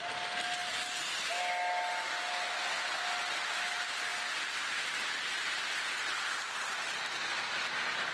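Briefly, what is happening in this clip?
Model train set steam locomotive running with a steady hiss.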